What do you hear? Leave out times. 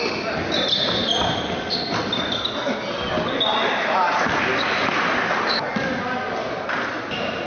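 Basketball game in a gym: the ball bouncing on the hardwood floor, sneakers squeaking in short high-pitched chirps, and a steady hubbub of players' and spectators' voices.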